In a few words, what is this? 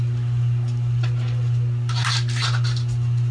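brow brush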